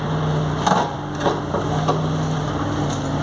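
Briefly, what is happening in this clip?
A JCB 803Plus mini excavator's diesel engine runs steadily while its bucket scrapes and knocks through broken concrete rubble.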